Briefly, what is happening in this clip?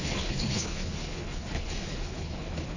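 Scania Citywide 12LF CNG city bus heard from inside the cabin while driving: a steady low drone from its Scania OC09 compressed-natural-gas engine, with road noise and occasional rattles from the interior fittings.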